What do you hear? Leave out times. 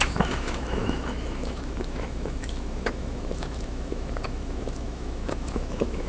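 Close-miked chewing and biting of seafood.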